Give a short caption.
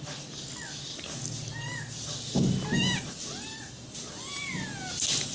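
Kittens mewing again and again in short, high, rising-and-falling mews.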